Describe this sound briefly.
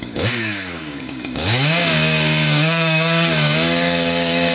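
Husqvarna 395 XP two-stroke chainsaw being test-run after its broken clutch spring was replaced.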